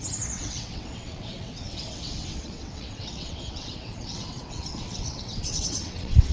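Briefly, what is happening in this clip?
Small wild birds chirping and calling, faint and scattered, with three high, quickly falling calls.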